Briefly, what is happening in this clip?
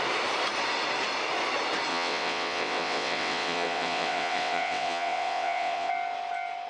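A train passing over a level crossing: a long, loud rush of wheel-on-rail noise with clickety-clack. A steady warning tone.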